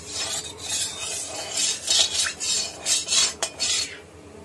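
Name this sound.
spatula in wok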